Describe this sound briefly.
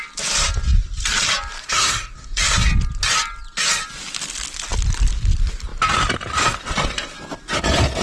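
Irregular clattering: a run of knocks, crunches and clinks, some leaving a short metallic ring.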